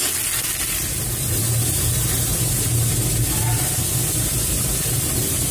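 Sliced onions frying in hot mustard oil in a kadhai: a faint, steady sizzle with a low hum beneath it.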